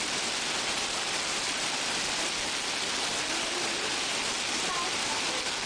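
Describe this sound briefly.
Heavy rain pouring down in a steady, dense hiss.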